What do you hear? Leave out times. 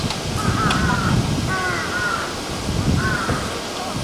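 Crows cawing repeatedly, in short runs of two to four calls, several times over.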